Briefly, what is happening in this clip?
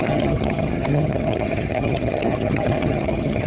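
Corratec mountain bike rattling as its tyres run over a bumpy dirt trail.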